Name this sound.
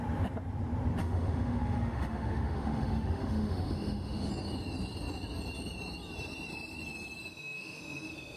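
passenger train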